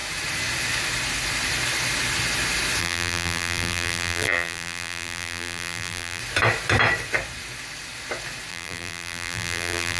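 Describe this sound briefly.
A kitchen knife slicing through a cooked octopus and knocking against the wooden board underneath, about a dozen sharp knocks at irregular intervals, over a steady hiss.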